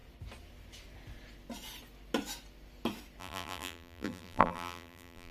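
Knife cutting a rolled log of soft cheese dough into pieces, the blade knocking on the countertop about six times at uneven intervals, with some rubbing between cuts.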